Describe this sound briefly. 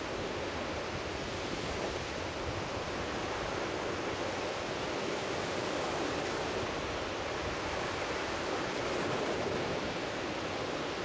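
Small ocean waves breaking and washing up on a sandy beach.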